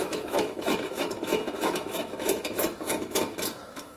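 A Phillips screwdriver turning a screw out of the gas oven's broil igniter bracket: small irregular metal scrapes and clicks, several a second.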